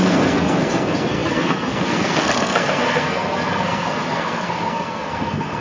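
Freight train of covered sliding-wall wagons rolling past on the rails and pulling away. The wheel and wagon noise fades steadily as the last wagon recedes.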